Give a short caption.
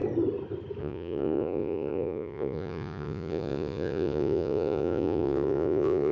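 Honda Pioneer 1000-5 side-by-side's parallel-twin engine and drivetrain running at slow trail speed, heard from inside the open cab.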